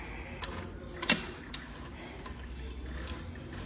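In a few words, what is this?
sewing machine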